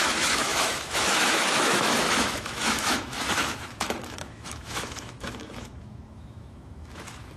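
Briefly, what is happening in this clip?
Loose ice cubes crunching and clattering in a plastic wading pool as a husky rolls and wriggles in them.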